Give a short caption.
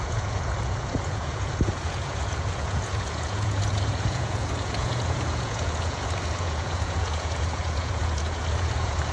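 Sauce of tomatoes, onions and green peppers simmering in a pan, bubbling and sizzling steadily.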